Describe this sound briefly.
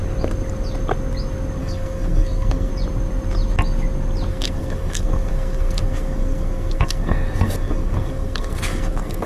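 Close-miked mouth sounds of someone eating soft marshmallow: steady chewing with many small wet clicks and smacks.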